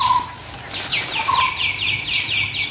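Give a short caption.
Birds calling.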